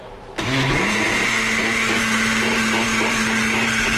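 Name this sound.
blender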